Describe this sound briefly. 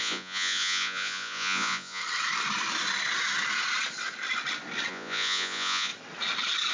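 A micro RC rock crawler's small electric motor and gears buzz in stop-start bursts and a few longer runs as the throttle is worked, with its tyres scrabbling over the hard plastic bodies of other RC trucks.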